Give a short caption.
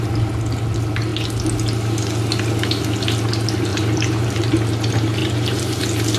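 Breaded cheese balls deep-frying in a saucepan of hot oil: a steady bubbling sizzle with fine crackles over a low hum.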